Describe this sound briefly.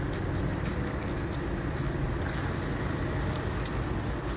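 Steady low rumble of outdoor background noise, like distant traffic.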